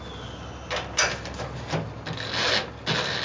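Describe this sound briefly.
A handful of short scraping and rubbing strokes at uneven intervals, over a faint steady low hum.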